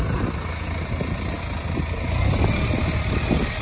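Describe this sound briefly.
Case IH tractor's diesel engine running steadily as the front-loader tractor reverses away from a round hay bale it has just set down.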